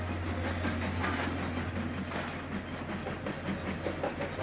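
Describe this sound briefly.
Old multi-cylinder stationary engine with a big flywheel, running steadily with a strong low hum. Sharp knocks and clatter of stones and a shovel come through now and then.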